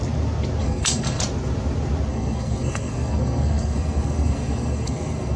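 Steady low mechanical hum, with a few light clicks and taps scattered through it.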